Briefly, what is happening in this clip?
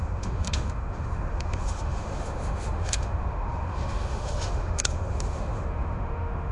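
Wind buffeting the microphone as a steady low rumble, with scattered light clicks and taps from handling a spinning rod and reel.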